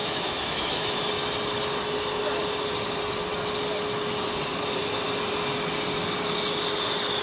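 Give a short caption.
LSWR M7 class 0-4-4 tank steam locomotive approaching, its running growing steadily louder.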